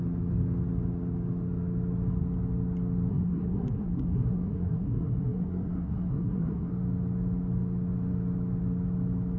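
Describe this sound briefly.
Steady drone of a car cruising at constant motorway speed, heard from inside the cabin: engine hum holding one pitch over tyre and road noise.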